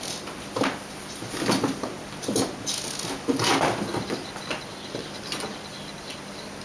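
Kittens playing: irregular scrabbling, scratching and light knocks of paws and claws on a cardboard play box and floor, about one every second, loudest around three and a half seconds in.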